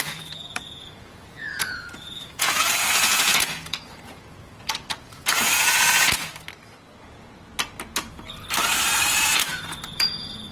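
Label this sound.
power tool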